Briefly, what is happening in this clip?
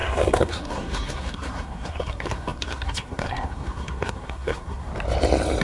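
People eating noodle soup: loud slurps of noodles and broth at intervals, with chewing and many short clicks of spoons and chopsticks against black earthenware soup pots.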